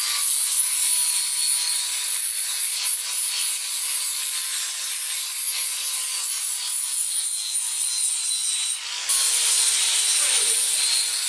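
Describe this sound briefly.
Angle grinder with an abrasive disc grinding a steel axe head: a steady, high hiss of disc on steel over the motor's whine.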